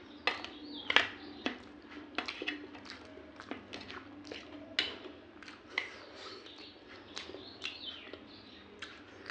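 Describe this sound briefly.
Close-up eating sounds: a metal spoon clinking and scraping in a steel bowl of wet pea curry, between bouts of wet chewing and lip smacking. The sounds come as scattered sharp clicks.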